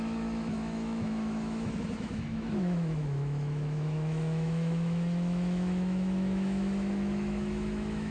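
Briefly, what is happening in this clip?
Toyota Corolla Grande's 1.8-litre four-cylinder engine, fitted with an aftermarket downpipe and exhaust, pulling hard through the gears of its manual gearbox, heard from inside the cabin.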